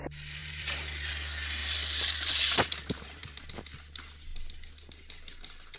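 Battery-powered toy train engines on plastic track, pushed buffer to buffer: a high motor whir that stops about two and a half seconds in, then rapid, irregular plastic clicking and rattling that fades away.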